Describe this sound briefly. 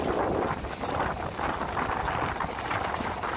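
Passenger train running along the track, heard from on board.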